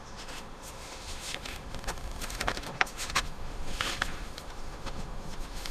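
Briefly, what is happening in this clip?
Scattered light clicks and rustles from a paper sheet of vinyl stickers being handled, with light footsteps on pavement, over a low steady rumble.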